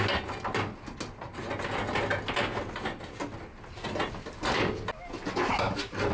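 Flexible corrugated plastic electrical conduit scraping and knocking against the sheet-metal inside of a van's body pillar as it is pushed through the holes. The scrapes and knocks come unevenly, some sharp, some longer rasps.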